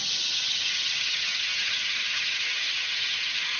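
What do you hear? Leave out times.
Cooking oil pouring in a thick stream from a steel bucket into a large metal cooking pot: a steady, loud splashing hiss.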